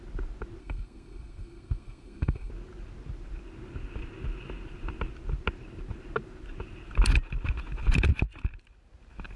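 Horse's hoofbeats on a sand arena while cantering, then loud thuds and scuffing about six and a half and seven and a half seconds in as the rider falls and hits the ground.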